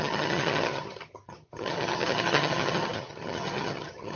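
Janome sewing machine running with its buttonhole foot, stitching the dense zigzag of a buttonhole; it stops briefly just over a second in, then starts up again.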